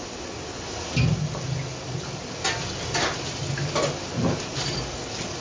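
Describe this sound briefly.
Restaurant work clatter: irregular knocks and clunks of things being handled and set down, over a steady background hum.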